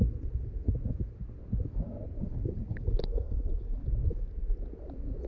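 Muffled underwater rumble from an action camera held under river water in its waterproof housing, with scattered knocks and clicks of water moving against the housing.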